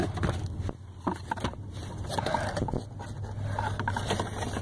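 Handling of the cardboard box and its contents: scattered light clicks, rustles and scrapes over a faint low steady hum.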